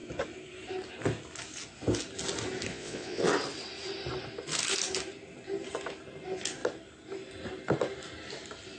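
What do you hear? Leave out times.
Hand-sewing sounds: thread rubbing and being drawn through cloth in short swishes, with fabric rustling and small clicks.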